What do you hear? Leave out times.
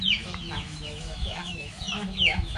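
Chickens calling.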